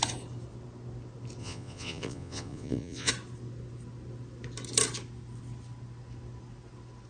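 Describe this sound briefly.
Small mosaic tiles tapping and clicking as they are picked up and set down on a hard countertop and into a coaster tray. The taps come at uneven intervals.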